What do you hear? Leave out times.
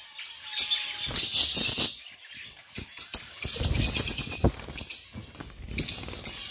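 Caged budgerigars and lovebirds chirping and chattering constantly in rapid, high, sharp calls.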